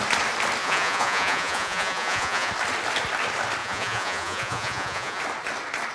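Audience applauding, a steady clapping that eases off slightly near the end.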